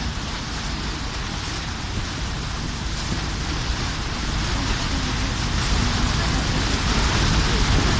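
Wind buffeting the microphone aboard a boat on open water, a steady rushing noise with a low rumble, growing gradually louder over the second half.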